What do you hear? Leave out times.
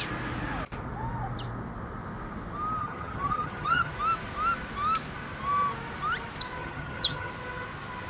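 Baby macaque calling.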